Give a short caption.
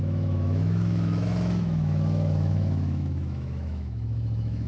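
Ultra4 off-road race car engine revving hard under load, its pitch rising and falling again and again as the car works up a muddy track.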